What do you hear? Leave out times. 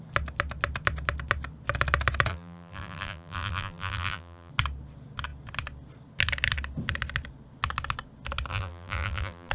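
Typing on an NK65 v2 65% mechanical keyboard with an aluminum plate and NovelKeys Cream linear switches.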